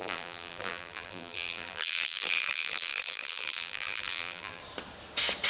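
Aerosol lubricant being sprayed onto a suspension stabilizer link: a hissing spray of about two seconds mixed with small clicks, then two short bursts near the end.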